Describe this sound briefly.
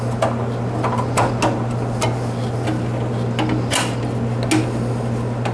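Irregular sharp clicks and light knocks of hands handling parts inside an open desktop PC case.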